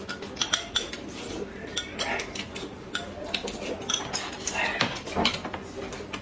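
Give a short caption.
Chopsticks and a spoon clicking and clinking against plates and a glass cup during a meal, with chewing sounds between the clicks.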